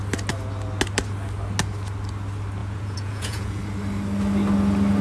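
A few sparse light clicks and taps of trading cards and hard plastic card holders being handled on a table, over a steady low hum that grows louder near the end.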